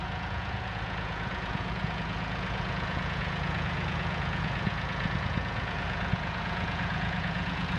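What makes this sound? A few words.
diesel engine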